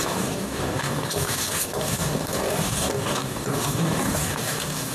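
A congregation settling into pews after being told to sit: rustling and shuffling, with scattered irregular knocks and clicks.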